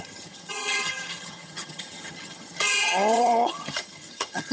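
A horn tooting three times, each a short steady blast, the third one the loudest.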